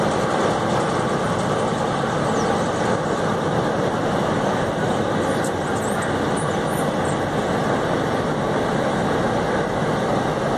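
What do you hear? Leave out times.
Freight train's hopper wagons rolling steadily across a high concrete viaduct, a continuous even rumble of wheels on rail with no locomotive horn.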